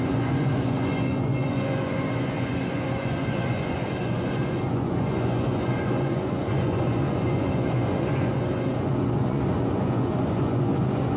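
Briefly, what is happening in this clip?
Holz-Her Eco-Master 7120 CNC router machining a sheet panel, its spindle and dust extraction making a loud, steady machine noise.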